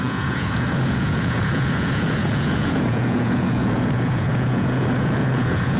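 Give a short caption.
Honda CBF150/CB150 Invicta single-cylinder engine, bored out to 180 cc with a big-bore cylinder kit, accelerating hard on a top-speed run. The engine pitch climbs and drops at several gear changes.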